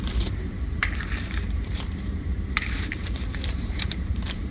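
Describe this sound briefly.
A small hairbrush drawn through a doll's hair, with hand handling: faint, irregular rustles and short clicks over a low steady hum.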